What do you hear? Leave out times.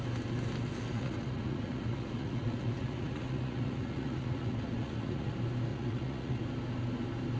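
Cooking pots and a metal strainer clinking and knocking as they are handled and food is tipped from one pot into another.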